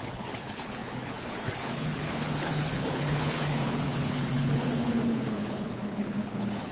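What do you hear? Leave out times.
Outboard engines of sport fishing boats running through breaking waves, over a steady wash of surf and wind on the microphone.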